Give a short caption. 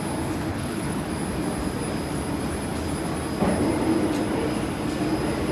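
Steady hum of an underground metro station platform, mostly ventilation and machinery, with a faint high whine and a low murmur of voices.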